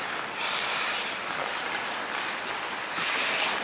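Ice hockey skate blades scraping and carving on the ice, with two louder scrapes of spraying ice about half a second in and about three seconds in.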